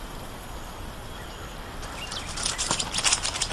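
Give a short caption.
Animal calls in an outdoor soundscape.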